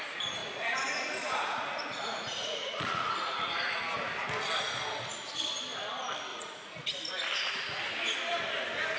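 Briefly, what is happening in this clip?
Indistinct voices of players and officials echoing around a gymnasium, with a basketball bouncing now and then on the hardwood floor.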